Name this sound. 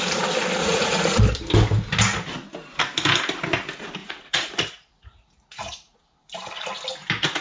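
water tap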